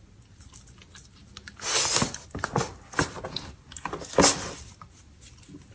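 A puppy biting and chewing at a plastic dog toothbrush held to its mouth: a few short bursts of crunching and clicking, the loudest about two seconds in and again past four seconds.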